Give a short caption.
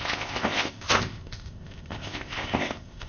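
Pink metallic plastic bubble mailer being torn open and crinkled by hand.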